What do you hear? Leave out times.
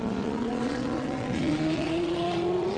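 Several supercar engines idling and revving together, their overlapping engine notes rising and falling.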